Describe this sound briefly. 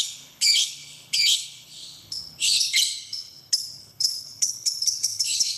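A lovebird calling in shrill, rapid chattering bursts with short pauses between them.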